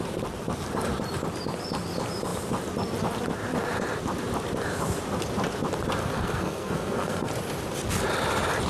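Beekeeper's bellows smoker being worked over an open hive, giving several short puffs of smoke to calm the bees. Irregular small clicks and knocks of handling run throughout.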